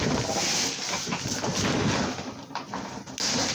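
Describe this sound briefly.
A large cardboard shipping box being pulled open by hand without a blade: cardboard scraping and rustling.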